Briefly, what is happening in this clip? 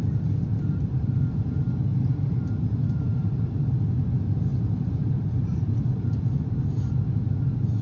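Steady low rumble inside the cabin of an Airbus A350-900 climbing out after takeoff: its Rolls-Royce Trent XWB engines at climb thrust, with the rush of air past the fuselage.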